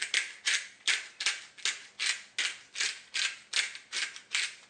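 A hand-twisted seasoning mill grinding, a steady run of short rasping turns at about three a second.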